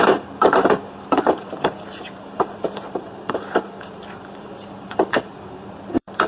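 Thick tomato-and-spice masala frying in oil in a kadhai on low flame: scattered soft pops and clicks at irregular intervals, the strongest just after the start, over a faint steady hum.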